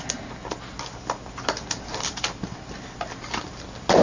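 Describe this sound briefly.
Trading cards being handled on a tabletop.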